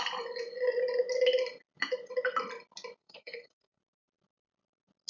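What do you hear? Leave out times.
A thin stream of water poured from a plastic bottle into an open metal drink can, trickling and splashing with one steady note ringing from the can.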